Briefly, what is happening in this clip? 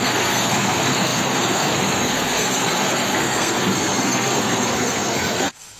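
Floodwater rushing through a street, a loud steady roar of water.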